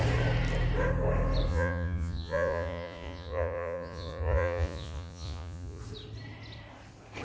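A dog giving short, repeated calls about once a second, growing fainter toward the end.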